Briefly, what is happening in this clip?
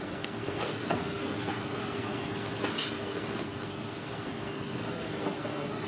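A dosa sizzling on a hot flat griddle, with a steel spatula scraping and tapping on the griddle as the filling is mashed and spread over the dosa.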